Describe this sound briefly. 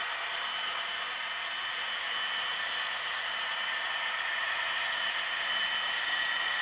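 HO scale model freight train rolling past on the layout track: a steady rolling hiss of small metal wheels on rails, with a thin steady whine over it.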